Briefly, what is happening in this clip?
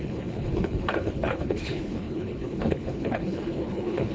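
B&M inverted roller coaster train running over its track, a loud steady rumble of wheels and rushing air.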